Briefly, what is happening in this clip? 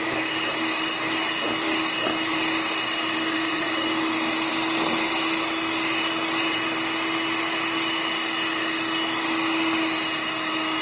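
Electric hand mixer running steadily, its beaters whisking still-liquid egg whites for meringue in a plastic bowl, with a few sharp ticks.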